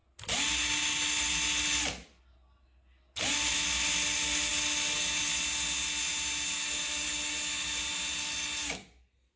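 Parkside cordless drill's motor running free with no load at steady speed, twice: a short burst of under two seconds, then a longer run of about five and a half seconds. It is running on its freshly repaired battery pack, a sign the pack works again. A short knock comes near the end.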